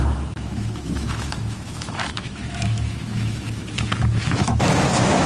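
Sheets of paper rustling and light knocks against a wooden lectern, close to its microphone: scattered and faint at first, then a denser run of rustling and handling noise from about four and a half seconds in.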